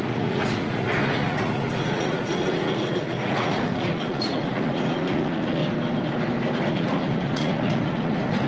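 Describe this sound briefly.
Sectional steel garage door opening under an electric rail opener: steady motor hum with rollers rattling and clicking along the tracks.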